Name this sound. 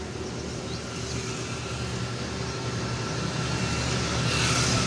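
engine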